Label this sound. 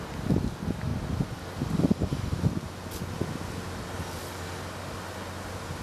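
wind noise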